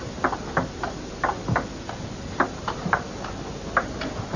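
Table tennis rally: the ball clicks off the table and the players' bats in quick alternation, about three hits a second at an uneven pace.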